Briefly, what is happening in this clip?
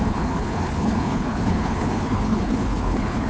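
Steady street noise dominated by road traffic, an even rumble with no single event standing out.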